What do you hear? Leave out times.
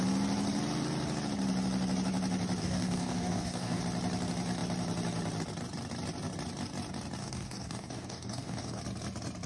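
Fuel-injected alcohol 454 big-block Chevy V8 cranking.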